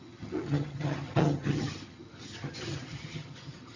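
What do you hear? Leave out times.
Dancers' feet stepping and landing on a stage floor: a few scattered soft thumps with some rustling.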